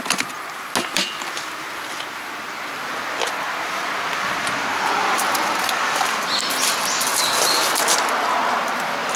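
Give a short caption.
Red KTC plastic toolbox being shut: a run of sharp clicks and knocks, with the hinged lid closing.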